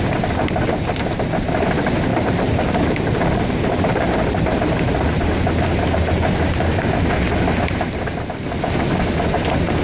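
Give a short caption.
Heavy rain pelting a car during a storm, heard from inside.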